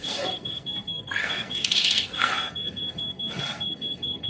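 Smoke alarm going off: a rapid, even run of high-pitched beeps, signalling smoke or fire, with a few breathy gasps over it.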